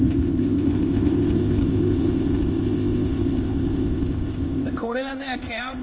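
Turbo Honda Civic's D16 four-cylinder engine idling steadily while its cooling system is burped through a funnel on the radiator after a fresh coolant and thermostat change.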